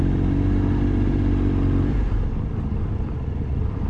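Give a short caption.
Triumph Tiger Explorer 1200's three-cylinder engine running on the road with a steady low rumble.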